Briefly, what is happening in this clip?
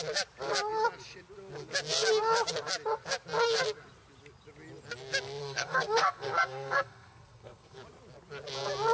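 Canada geese honking at close range, in repeated bouts of loud calls with short gaps between.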